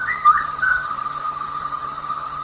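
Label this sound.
whistling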